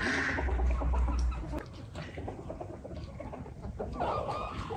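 Domestic white geese honking in quick repeated calls that stop about half a second in, then hens clucking softly with small scattered clicks.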